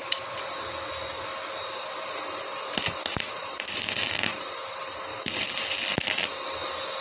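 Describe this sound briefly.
Stick-welding arc from a small RYU inverter welder crackling and sizzling as an electrode is run on thin steel.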